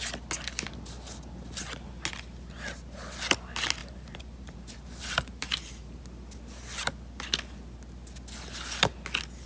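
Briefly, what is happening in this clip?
A stack of Pokémon trading cards being flipped through by hand: an irregular run of short, soft swishes and clicks as each card slides off the front of the stack and against the others.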